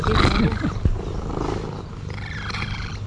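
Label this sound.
cat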